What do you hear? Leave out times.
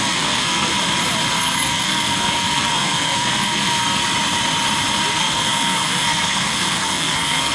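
Small turbine engine of a radio-controlled model jet running steadily on the ground.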